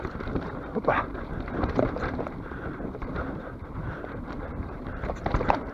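Mountain bike rolling over a dirt trail: steady tyre and wind noise with irregular knocks and rattles from the bike over bumps.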